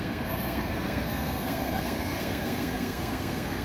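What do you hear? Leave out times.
Freight train cars (covered hoppers, tank cars and boxcars) rolling past close by: a loud, steady rumble of steel wheels on rail.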